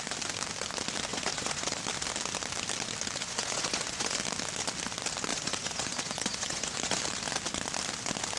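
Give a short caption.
Rain pattering on a tarp shelter overhead, a dense crackle of many small drop hits.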